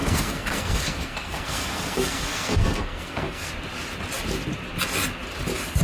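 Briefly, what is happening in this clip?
A cardboard box being handled and opened by hand.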